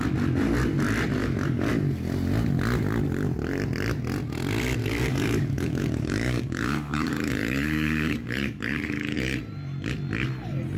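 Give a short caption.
ATV engine revving up and down as the quad is driven hard around tight turns.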